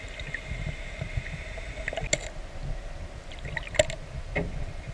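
Muffled underwater sound through a submerged camera housing: a dull, shifting rumble of moving water with a faint steady whine, broken by a few sharp clicks about two and four seconds in.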